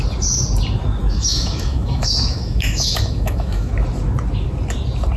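A bird chirping repeatedly: short, high, falling notes about once a second, thinning out in the second half. A sharp click comes about two and a half seconds in, with a few faint ticks after it.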